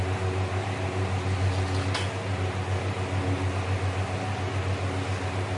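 Steady, loud low electric hum of a running fan motor, pulsing slightly, with a faint click about two seconds in.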